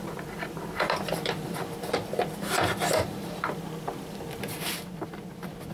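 Irregular light clicks and taps from plastic and metal parts of a Festool Kapex miter saw's blade guard and housing being handled and fitted by hand, with a short scraping hiss about four and a half seconds in.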